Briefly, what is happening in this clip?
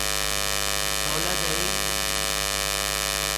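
Steady electrical hum and buzz with a dense stack of overtones, unchanging throughout. It is noise from an inverter-powered light picked up on the recording.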